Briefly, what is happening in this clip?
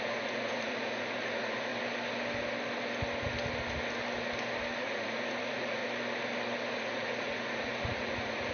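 Steady room noise: an even hiss with a low hum, and a few faint light clicks.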